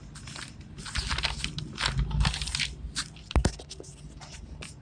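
Scattered crackling and rustling noises close to the microphone, with one sharp click about three and a half seconds in.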